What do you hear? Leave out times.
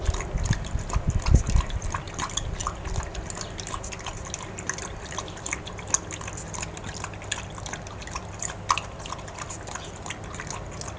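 A dog lapping and chewing broth with greens from a bowl: a steady run of small wet clicks and slurps.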